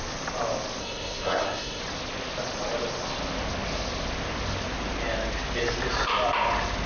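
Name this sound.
knocks and voices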